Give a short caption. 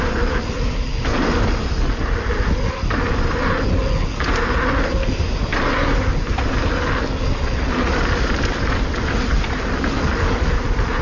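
Mountain bike riding fast down a dirt flow trail: tyres rolling steadily on packed dirt with wind rumbling on the microphone, and scattered short knocks and rattles as the bike goes over bumps.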